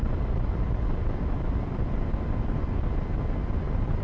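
Wind rumbling on the microphone, a steady low rush with small gusts.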